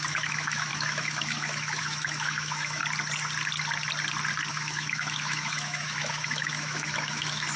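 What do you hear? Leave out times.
Shallow babbling brook trickling over a small step of flat flagstone rocks: a steady flow of water with many small splashes.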